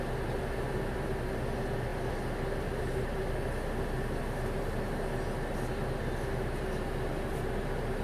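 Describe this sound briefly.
Router motor on a shop-built pantorouter running steadily at full speed as its bit cuts finger joints in a pine board.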